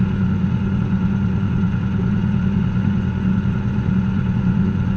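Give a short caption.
Cessna 172's piston engine and propeller idling steadily, heard from inside the cockpit, with an even low drone and no change in speed.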